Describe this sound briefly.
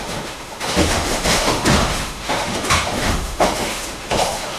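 Bare feet thudding and scuffing on foam grappling mats as two wrestlers grip-fight and shift their stance, with irregular thuds.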